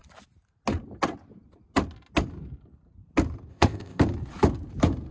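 A plastic car door trim panel being struck by hand to snap its retaining clips into the door: about ten sharp thumps starting about half a second in, coming faster in the second half.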